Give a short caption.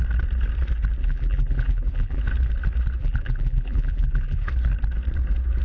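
Mountain bike descending a rough dirt singletrack, heard from a camera mounted on the bike or rider: a heavy, steady low rumble with constant rattling ticks as the tyres run over the trail.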